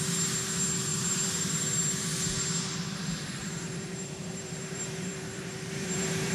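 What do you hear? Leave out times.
Marine One presidential helicopter running on the ground: a steady turbine whine and engine noise.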